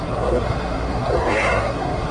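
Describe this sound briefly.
Cats meowing.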